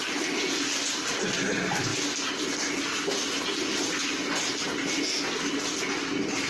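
Milk jets from hand-milking a cow squirting into milk in a metal bucket: a steady run of quick hissing squirts, one after another.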